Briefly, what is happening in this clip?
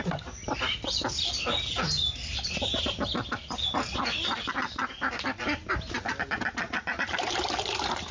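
Domestic ducks quacking.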